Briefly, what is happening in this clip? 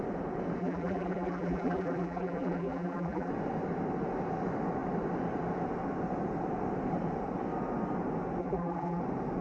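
Boeing 777 jet engines running at taxi power, a steady rumble and hiss.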